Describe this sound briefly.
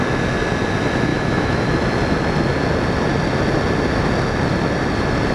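Onboard sound of an Easystar 2 electric RC motor glider in flight: a steady rush of propeller and airflow noise with a thin high motor whine that wavers slightly in pitch.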